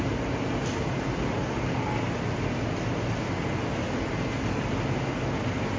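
Heavy rain pouring steadily onto a wet concrete yard and roof, an even rushing hiss with a low rumble underneath.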